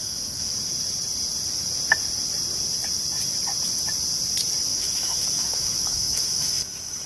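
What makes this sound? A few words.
insects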